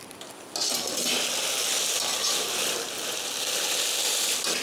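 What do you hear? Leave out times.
Crisp sun-dried red chillies and roasted spices being stirred and tossed in a metal kadai with a perforated metal ladle.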